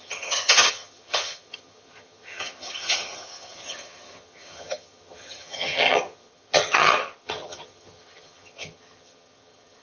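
Short scraping and rubbing sounds of a clay slab being worked by hand: a paper template is lifted off and a needle tool is drawn along a plastic ruler to cut the clay. They come in several brief bursts, the loudest about six and a half seconds in, over a faint steady hum.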